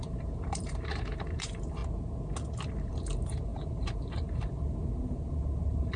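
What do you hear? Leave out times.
Crinkling and rustling of paper-and-cardboard takeout packaging being handled, with scattered clicks and crackles, over a steady low hum.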